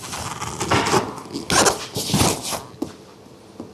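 Nylon tent fabric rustling and scraping in several swells while the hard-shell roof tent's lid is pushed down over it, for about three seconds.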